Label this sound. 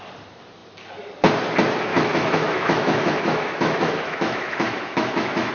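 table tennis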